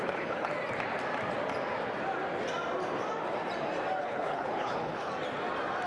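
Basketball being dribbled on a hardwood gym floor, heard under the steady chatter of a crowd of spectators echoing in a large gymnasium.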